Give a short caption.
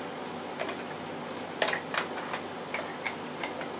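Plastic clicks and taps as small Shopkins toy figures are handled and placed into a plastic toy fridge playset.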